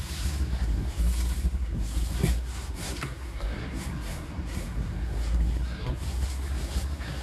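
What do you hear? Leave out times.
Wide felt tip of a Grog 25 BPI squeeze marker rubbing across a smooth painted panel in short strokes, over a steady low rumble.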